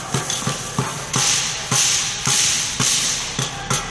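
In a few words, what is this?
sticks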